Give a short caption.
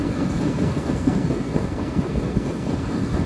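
Two steam trains running side by side at speed, heard from an open carriage window: a steady rhythmic clatter of wheels on the rails.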